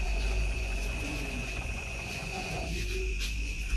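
Crickets trilling steadily at one high pitch, fairly faint, over a low steady hum.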